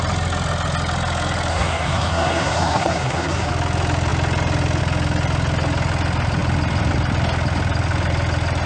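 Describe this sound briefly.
A 1982 Massey-Ferguson 230 tractor's Perkins AD3.152 three-cylinder diesel engine idling steadily.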